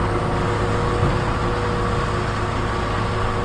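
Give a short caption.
Volvo EWR150E rail-road wheel excavator's diesel engine running steadily while it works, with a steady whine over the engine noise.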